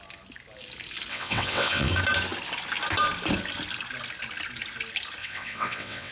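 Hot bone broth pouring out of a slow-cooker crock into a metal mesh strainer over a pot, splashing, starting about half a second in. There are two loud knocks as the cooked bones tumble into the strainer, then a lighter, steady trickle.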